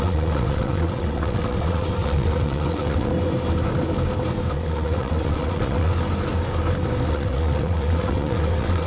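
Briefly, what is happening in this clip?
Skid steer's diesel engine running steadily under load as it pulls a scraper pan, with a steady whine over the engine drone.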